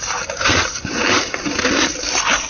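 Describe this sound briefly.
Dry, flaky freezer frost crunching as it is eaten: a dense, irregular run of crackly crunches.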